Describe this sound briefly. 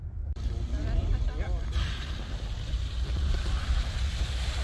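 Fire hose jetting water into a pool inside a ring of sandbags.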